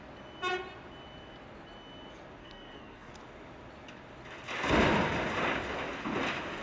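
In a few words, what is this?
rock dumping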